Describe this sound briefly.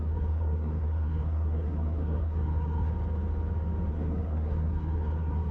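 Takeuchi TL250 compact track loader's diesel engine and brush cutter running steadily under load while mowing wet grass, heard from inside the cab. A deep engine hum with a steady high whine over it.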